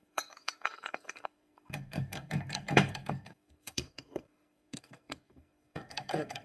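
Metal parts of a Makita HM0810T demolition hammer's crank housing clicking and clattering as they are handled and fitted by hand, in uneven bursts with short gaps between.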